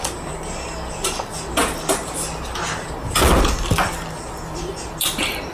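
A plastic drinking cup is set down on the table with a heavy thump about three and a half seconds in, the loudest sound. A few lighter clicks come before and after it.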